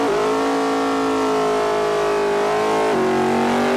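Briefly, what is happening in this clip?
Supercharged V8 of a first-generation Chevrolet Camaro drag car held at high revs during a burnout, spinning its rear tires to smoke.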